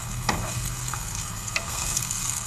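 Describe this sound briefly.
Spicy chorizo and onions sizzling in a frying pan while a wooden spatula stirs them, with a few light knocks of the spatula against the pan.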